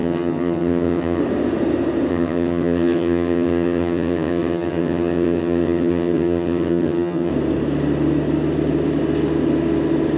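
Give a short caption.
Scrapyard material handler running, a steady engine and hydraulic hum that slowly grows louder as it swings its lifting magnet over the truck.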